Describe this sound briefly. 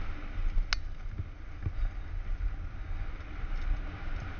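Downhill mountain bike ridden fast down a dry dirt and gravel trail, heard through a helmet camera: wind buffeting the microphone under the rolling crunch and hiss of tyres on loose dirt, which grows stronger on the faster stretches, with occasional sharp knocks and rattles as the bike hits bumps and stones.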